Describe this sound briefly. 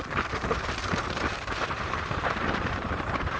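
Steady rush of wind on the microphone mixed with road and vehicle noise while travelling along a road at speed, with a few brief knocks from bumps.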